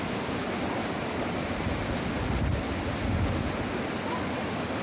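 Waterfall cascading over rock: a steady, even rush of falling water.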